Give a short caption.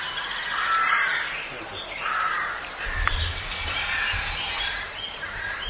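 Cattle and calves in a farmyard pen.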